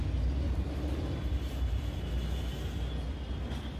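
Steady low background rumble with a faint hiss over it, with no distinct events.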